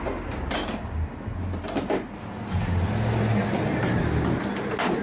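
FeelFree Lure kayak seat being unclipped and lifted out: a few sharp clicks and knocks from its metal clips and frame, the loudest near the end, with rustling handling noise.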